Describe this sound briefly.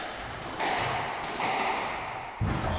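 Squash rally.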